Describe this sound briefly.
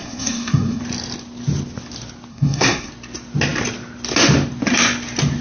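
Toy fire truck knocking and clicking against a plastic high-chair tray as a toddler handles it and its ladder: irregular sharp clicks.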